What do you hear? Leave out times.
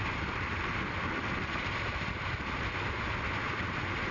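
Freefall wind rushing over the microphone of a camera worn by a skydiver: a loud, steady roar of air noise.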